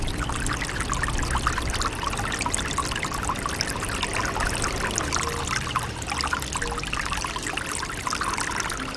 Skwer H. C. Hoovera, Krakowskie Przedmieście, Warszawa, Pologne - Fontanna Skwer Herbeta C. Hoovera
Fontanna Skwer Herbeta C. Hoovera
Warsaw, Poland, 14 August, ~15:00